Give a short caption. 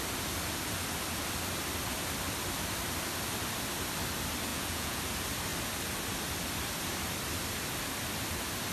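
Large waterfall pouring over rock face: the steady, loud rush of falling and churning water.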